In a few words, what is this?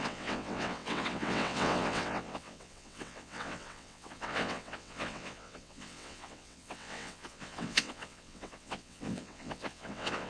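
dry leaves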